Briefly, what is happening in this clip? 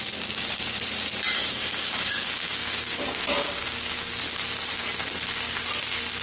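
Food sizzling on a teppanyaki hot plate, a steady hiss, with scattered sharp clicks of a metal spatula against the griddle.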